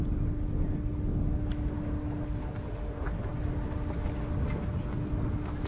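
Boat machinery running with a steady hum over a low rumble, with a few faint clanks.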